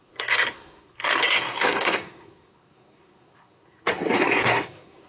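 Plastic case of a Jackly 45-in-1 precision screwdriver set clattering as it is handled, with its metal bits and drivers rattling in their slots, in three short bursts.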